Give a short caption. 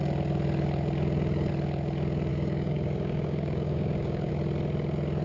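Brushless electric motor and propeller of a Durafly Brewster Buffalo RC model plane, heard from its onboard camera in flight: a steady droning hum with a rush of air.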